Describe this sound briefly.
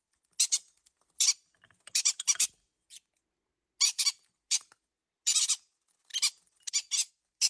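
Green-cheeked conures calling in short, high-pitched squeaky chirps and squawks, many in quick runs with brief pauses between them.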